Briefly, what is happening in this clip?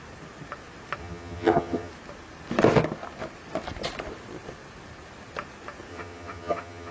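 A cardboard figure box with a clear plastic window handled in the hands and turned over.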